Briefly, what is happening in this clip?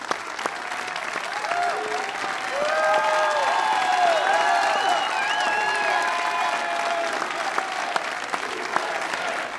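A large indoor crowd applauding steadily, with voices calling out over the clapping.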